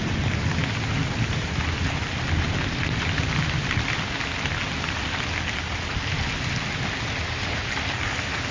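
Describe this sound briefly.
Steady rain falling.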